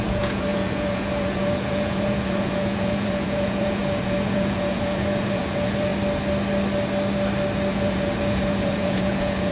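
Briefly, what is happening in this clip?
Steady cabin noise of an airliner taxiing: jet engines and air-conditioning giving an even rush with a low hum and a higher steady hum under it.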